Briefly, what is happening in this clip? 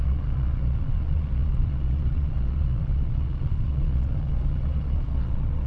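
Kawasaki Ninja 1000SX's inline-four engine idling steadily.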